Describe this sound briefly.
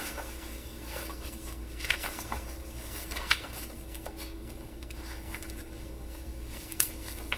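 Pages of a large hardcover book turned by hand.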